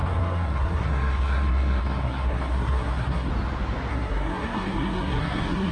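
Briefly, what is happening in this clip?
Steady road traffic on a busy city avenue: a continuous rumble of cars and other vehicles passing, with louder engines going by a few times.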